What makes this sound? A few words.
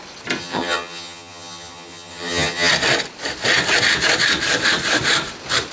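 saw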